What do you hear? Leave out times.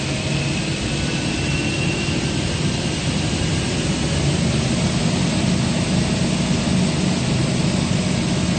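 Nissan TB45 inline-six forklift engine running, its RPM slowly raised from idle so that the pitch and level climb steadily. The low power comes from a plugged exhaust, most likely the catalytic converter, which chokes the engine as the revs rise.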